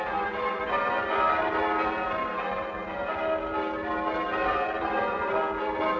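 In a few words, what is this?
bells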